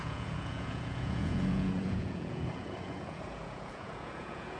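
Motorcycle engine running with road and traffic noise, heard from the pillion seat while riding. About one and a half seconds in, the engine note swells, rising and then falling in pitch, before settling back to a steady run.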